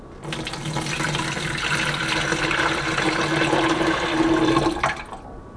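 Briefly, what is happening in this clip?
A humidifier's white plastic base being handled and scrubbed, with low knocks and water splashing.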